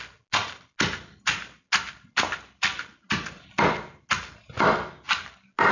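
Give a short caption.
Wooden pestle pounding green chillies in a stone mortar.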